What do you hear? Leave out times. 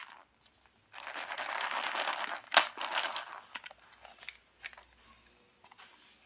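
Hands handling plastic-wrapped candy packets and hard plastic stationery boxes: bursts of wrapper crinkling.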